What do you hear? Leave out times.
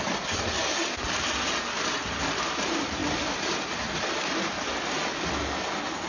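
Prewar Lionel O gauge tinplate train running: a steady mechanical rumble and clatter from its motor and wheels on the metal track, with frequent small clicks.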